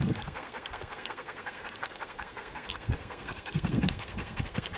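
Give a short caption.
Golden retriever panting.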